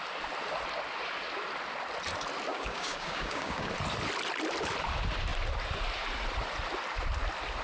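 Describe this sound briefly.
Fast river water flowing steadily through a riffle.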